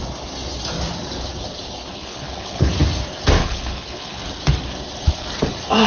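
A metal sheet pan being slid out of a hot oven: a few light knocks and clatters of the tray and oven rack, the sharpest about halfway through, over a faint background hiss.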